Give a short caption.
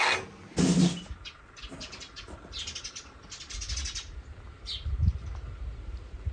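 A pointed steel tool scraped along a steel beam to scribe a cutting line.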